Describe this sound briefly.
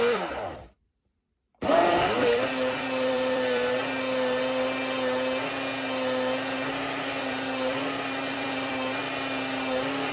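Hamilton Beach single-serve blender motor running on a thick, still partly hard mix of banana, mango and milk.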